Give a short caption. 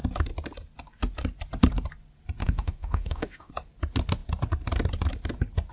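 Fast touch-typing on a Jelly Comb KE68 ergonomic keyboard's membrane keys: a dense run of key clicks in bursts, with brief pauses between them.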